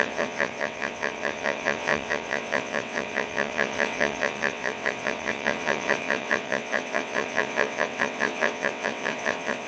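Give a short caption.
Milling machine cutting tooth slots into the rim of a metal disc with a spinning disc cutter.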